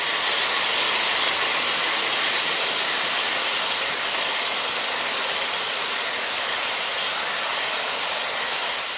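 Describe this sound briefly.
HO scale model passenger train, led by two Alco PA-1 diesel models, running on sectional track: a steady rattle of wheels on the rails mixed with the motors' whir, growing louder as the train nears.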